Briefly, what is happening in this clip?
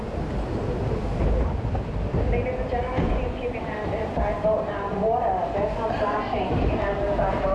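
Log flume boat rumbling along its water trough into the loading station.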